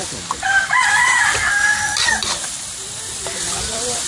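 A rooster crows once, a held call lasting about a second and a half, starting just under a second in. Around it, a metal spatula clanks and scrapes against a steel wok as meat is stir-fried, with sharp knocks near the start, after the crow and near the end.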